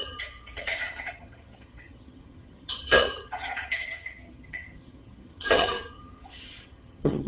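Ice cubes spooned into a drinks container with a metal spoon, clinking. There are a series of separate sharp clinks, in small groups a couple of seconds apart.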